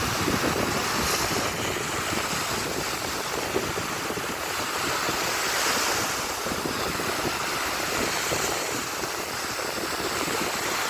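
Small Baltic Sea waves breaking and washing up onto a sandy shore, rising and falling in steady surges, with wind buffeting the microphone.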